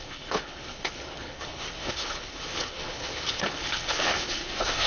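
Handling noise: a few scattered sharp clicks and knocks of things being moved about, over a low steady hiss.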